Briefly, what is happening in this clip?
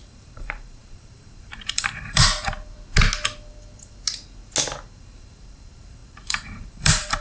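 Plastic keycaps being pried one at a time off a Redragon Kumara K552 mechanical keyboard with a wire keycap puller.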